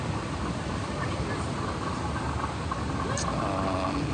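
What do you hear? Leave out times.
A moving walkway running, giving a steady mechanical hum and rumble.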